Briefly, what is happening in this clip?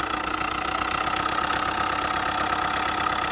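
Hyundai i20's four-cylinder common-rail diesel engine idling with a heavy, fast knocking clatter from inside the engine, described as a great deal of noise. It is an abnormal internal engine noise that persists even after the connecting-rod bearings, hydraulic lash adjusters and timing chain were replaced, its cause not yet found.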